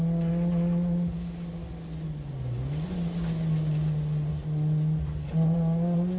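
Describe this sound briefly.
Honda Civic Type R's four-cylinder engine heard from inside the cabin at track speed, its pitch climbing as it pulls and dropping away as it brakes and changes gear, several times.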